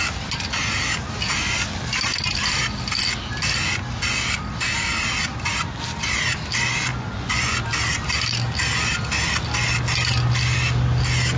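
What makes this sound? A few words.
spray paint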